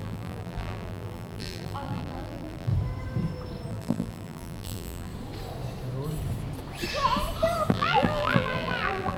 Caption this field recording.
It was Sunday morning during the Corona time. Kids were playing carefree in their universes. Parents were sitting next by chatting among themselves. Recorded with Zoom H2n.